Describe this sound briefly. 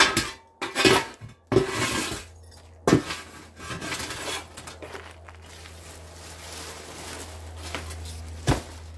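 Junk and burnt debris being handled and tossed aside: repeated clattering and crashing with clinking and breaking among it, over a steady low hum.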